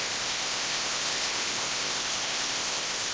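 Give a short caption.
Dry-ice blasting nozzle giving a steady, loud, high hiss of compressed air and dry-ice pellets.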